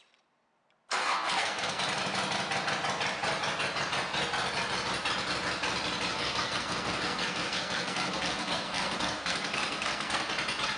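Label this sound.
motorcycle engine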